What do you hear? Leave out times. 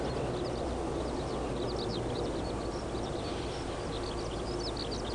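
Korean Air twin-engine jet airliner passing overhead, its engines a steady low rumble. Small birds chirp in quick runs over it.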